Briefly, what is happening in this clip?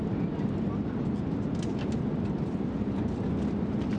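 Steady low roar of a jet airliner's cabin in cruise flight, with a faint constant hum. Occasional light clicks of plastic cutlery on a meal tray sound over it.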